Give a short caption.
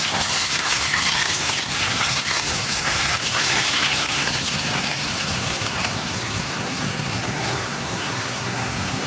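Whole chicken sizzling in a hot cast-iron pan over embers.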